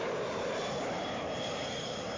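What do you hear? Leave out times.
X-47B unmanned jet's Pratt & Whitney F100 turbofan landing on a carrier deck and rolling out.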